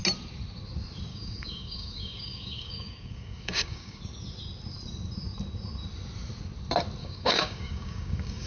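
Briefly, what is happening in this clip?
Sparse sharp clinks of camp cookware and utensils being handled.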